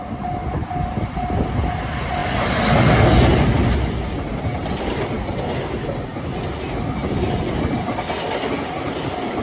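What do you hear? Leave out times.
Level-crossing warning alarm sounding steadily while a freight train approaches.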